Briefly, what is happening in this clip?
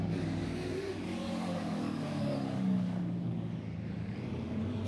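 Racing touring car engine accelerating up and past.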